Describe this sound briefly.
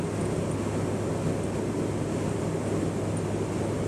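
Steady drone of a KC-130J Hercules tanker's turboprop engines and propellers heard from aboard the aircraft, with a strong low hum under rushing air noise.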